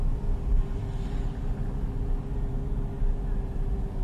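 Porsche 911 GT3 flat-six engine with a Sharkwerks exhaust bypass, running at low revs as the car rolls slowly, heard from inside the cabin: a steady low rumble with a thin steady tone over it.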